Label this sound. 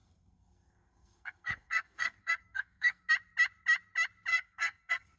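turkey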